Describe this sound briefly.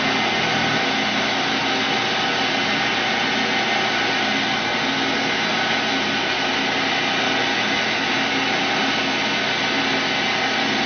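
Metal lathe running steadily.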